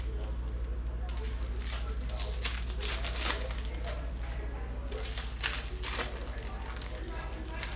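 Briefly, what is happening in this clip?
Plastic wrapper of a Panini Donruss Optic basketball card pack crinkling and rustling in the hands as it is torn open. Cards are handled and shuffled between the crinkles, which come irregularly throughout.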